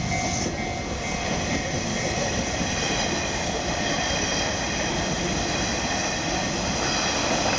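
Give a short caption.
Two Nishitetsu electric trains, an 8000 series and a 5000 series, passing each other through a level crossing.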